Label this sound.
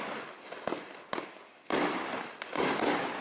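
firework cake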